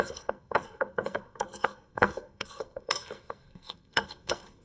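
A fork beating pancake batter in a ceramic bowl, clinking against the bowl in a quick, uneven rhythm of about four clicks a second.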